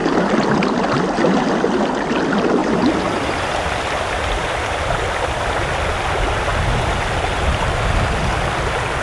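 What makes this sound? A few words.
stream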